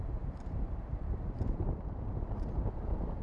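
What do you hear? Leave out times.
Wind rumbling on the microphone with surf behind it: a steady rushing noise, heaviest in the low range.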